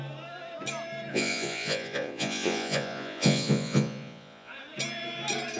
شارع الراشدين, Sudan - Dikhr in full swing @ tomb sheikh Hamad an-Neel
dhikr. recorded with Marantz cassette recorder and 2 senheizer microphones